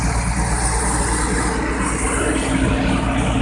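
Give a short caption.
Street traffic.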